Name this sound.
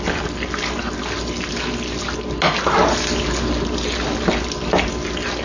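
stirring pot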